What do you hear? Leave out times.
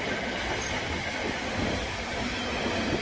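GBRF Class 66 diesel freight locomotive 66763.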